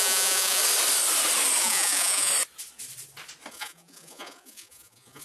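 Table saw running, its pitch sliding down as the blade spins down, cut off abruptly about halfway through. Then a few light wooden knocks as mitred picture-frame moulding pieces are handled on the saw table.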